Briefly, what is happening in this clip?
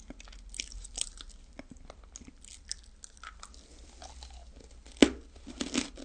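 Close-miked chewing of crunchy sweets: an irregular run of sharp crunches.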